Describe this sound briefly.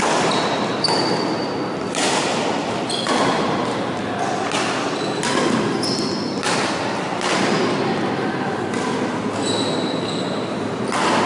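Badminton rackets striking a shuttlecock in singles rallies.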